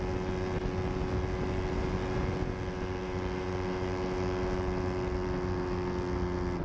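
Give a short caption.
Yamaha R3's parallel-twin engine running hard at high revs, its note creeping up.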